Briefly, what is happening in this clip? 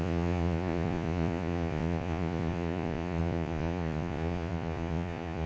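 CTA 'L' rapid-transit train pulling into a station.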